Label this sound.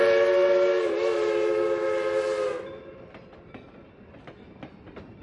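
train whistle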